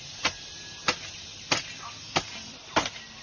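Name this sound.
hoe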